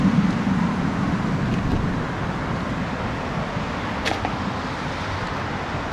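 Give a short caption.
Steady outdoor road-traffic noise.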